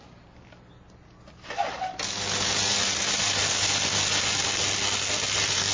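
Electric arc welding: the arc strikes with a few crackles about one and a half seconds in, then settles into a steady, loud sizzling hiss with a low hum under it.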